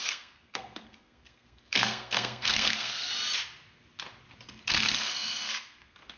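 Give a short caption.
Cordless impact wrench breaking loose and spinning out the cylinder head bolts on a 12-valve Cummins 5.9 diesel.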